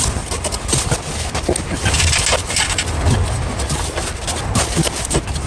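Irregular metal knocks and clanks of hand tools and exhaust hardware during an exhaust swap under a pickup, with a short scraping sound about two seconds in.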